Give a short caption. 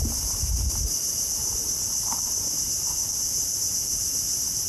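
A steady, high-pitched chorus of insects droning without a break. Scattered short clicks and knocks come over it.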